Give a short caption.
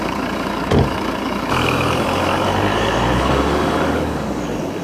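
Car engine idling.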